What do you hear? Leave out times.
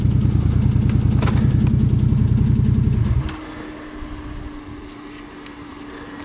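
A Can-Am Outlander 850 ATV's V-twin engine running steadily.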